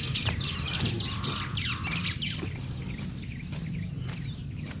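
Birds chirping and calling with quick sweeping notes over the first few seconds, over an insect's steady, rapidly pulsing high trill.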